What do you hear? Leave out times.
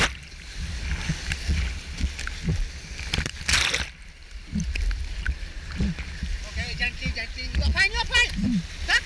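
Whitewater rapid breaking over a kayak and its helmet camera.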